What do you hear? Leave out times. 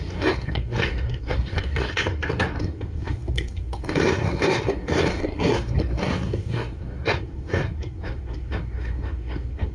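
Crisp Italian rusk toast (fette biscottate) being bitten and chewed.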